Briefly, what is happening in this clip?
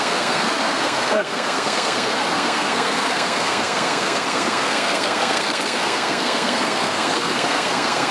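Small rocky mountain stream running over a riffle and a short cascade: a steady rush of water.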